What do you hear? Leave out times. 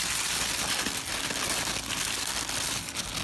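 Tissue paper crinkling and rustling as it is unfolded by hand.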